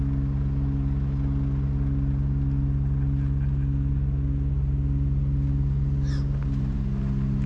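An engine running steadily at idle, an even low hum that doesn't change. A single short bird call sounds about six seconds in.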